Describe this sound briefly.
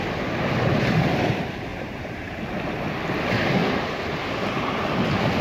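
Small sea waves breaking and washing up a shallow sandy beach.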